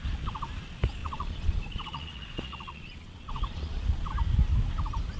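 An animal calling over and over, faintly: quick clusters of three or four short notes about every three-quarters of a second, with a brief high trill about two seconds in, over a low rumble.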